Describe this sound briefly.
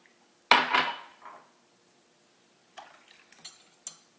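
A metal spoon knocking and clinking against a glass of water while the cleanser is stirred in.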